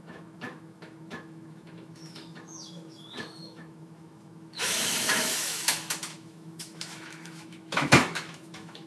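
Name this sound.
drill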